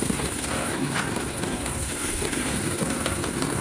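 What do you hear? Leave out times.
Bicycle rolling over rough, broken asphalt: steady tyre noise with small rattles and clicks from the bike, and a steady high insect chorus behind.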